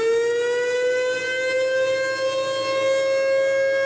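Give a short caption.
Federal Sign & Signal Thunderbolt 1000 rotating outdoor warning siren sounding the steady alert tone.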